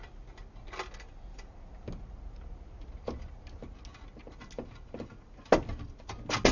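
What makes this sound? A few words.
electrical box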